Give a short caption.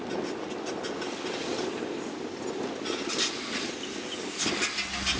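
MAN rally truck's diesel engine running as the truck drives through soft sand.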